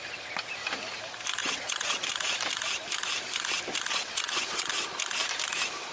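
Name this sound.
camera shutter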